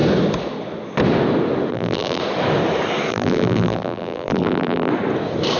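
Skateboards popping and landing on flat ground: several sharp cracks, the two loudest about half a second in and about four seconds in, with wheels rolling on pavement between them.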